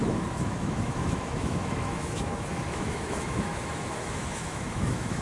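City street traffic rumble, with wind gusting on the microphone.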